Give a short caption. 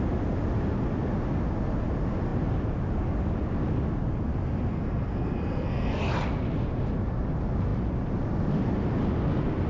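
City bus travelling at steady road speed: a constant low rumble of engine and tyres on the road.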